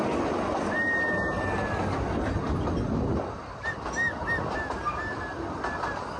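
Narrow-gauge train in motion, heard from an open carriage: a steady rumble and clickety-clack of wheels over the rail joints. A brief high squeal comes about half a second in, and the running gets quieter about halfway through.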